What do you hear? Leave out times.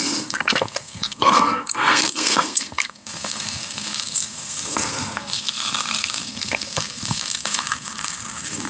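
Close-miked metal spoon scraping and scooping thick gelato in a plastic tub.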